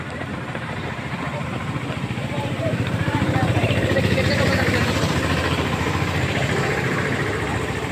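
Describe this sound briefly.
A vehicle passing.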